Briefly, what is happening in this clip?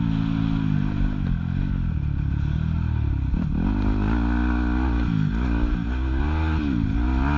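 Yamaha YZ250F motocross bike's four-stroke single-cylinder engine revving hard, its pitch climbing and dropping again and again as the throttle is opened and closed.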